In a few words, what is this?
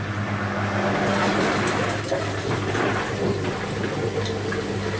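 washing machine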